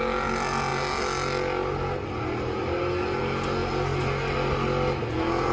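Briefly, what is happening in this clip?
Car engine revving hard during a tire-smoking burnout, its pitch swelling and dropping again and again.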